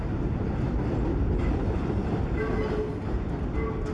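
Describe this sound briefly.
1920s BMT Standard and D-type Triplex subway cars running on elevated track: a steady rumble of wheels and motors with rail clatter.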